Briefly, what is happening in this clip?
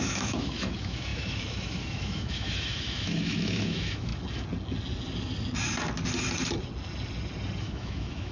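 LEGO Mindstorms robot's electric motors and gears whirring as it drives and works its attachments, with a few louder clacks and bursts along the way.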